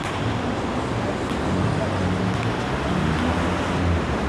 Saint-Gilles, Belgium - Game of football
The sound of the boys playing football in the park. Recorded with Audio Technica BP4029 and FOSTEX FR-2LE.
België - Belgique - Belgien, European Union